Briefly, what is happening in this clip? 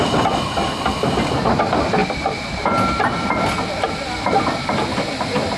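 Achenseebahn rack steam locomotive No. 3 'Georg' running past, hissing steam from its cylinder drain cocks over rhythmic exhaust beats and mechanical clanking.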